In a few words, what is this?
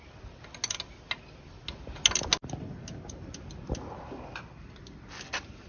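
wrench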